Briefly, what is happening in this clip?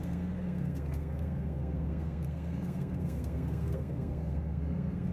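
Kato HD512 excavator's diesel engine running steadily, a deep drone with a few faint clicks over it.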